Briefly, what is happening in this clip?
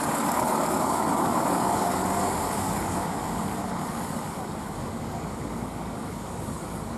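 Articulated Ikarus diesel bus pulling away and driving off.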